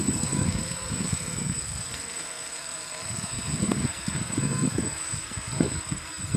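Hexacopter's electric motors and propellers droning steadily in flight, with a thin high whine, while gusts of wind rumble unevenly on the microphone.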